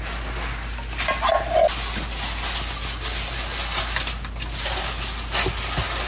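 Kitchen handling sounds: a short cluster of knocks and clinks from utensils against a plastic mixing container about one and a half seconds in, and a couple of softer knocks near the end, over a low steady background hiss.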